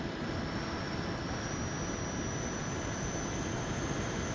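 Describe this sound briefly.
Electric motor and propeller of an FPV Raptor model plane whining steadily at a high pitch over heavy wind rush, heard from the plane's onboard camera; the whine drifts slightly up and down in pitch with throttle.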